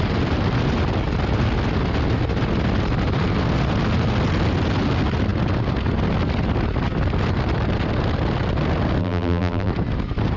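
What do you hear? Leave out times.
2019 Yamaha R6's inline-four engine running hard on track, its pitch rising and falling, under heavy wind rush over the microphone.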